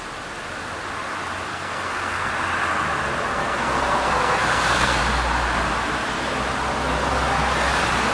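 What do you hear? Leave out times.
A motor vehicle running close by.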